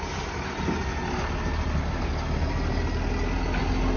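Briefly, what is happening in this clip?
Diesel engine of a Tata Prima 5530 tractor-trailer running as the truck drives slowly past with its tipper semi-trailer, a steady low rumble that grows gradually louder.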